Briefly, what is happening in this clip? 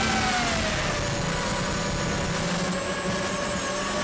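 FPV quadcopter's motors and propellers whining, heard from its onboard camera, with rushing air behind.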